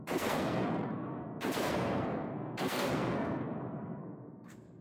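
Three short bursts of automatic fire from an MP5 submachine gun, about a second and a quarter apart, each ringing on in the enclosed range.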